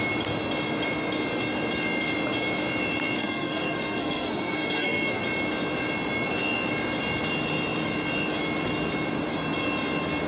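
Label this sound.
diesel train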